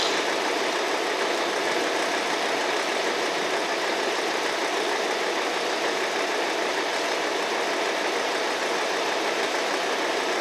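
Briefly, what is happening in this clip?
EF65 electric locomotive pair rolling away over the rails, its steady wheel-and-rail noise slowly fading into the distance.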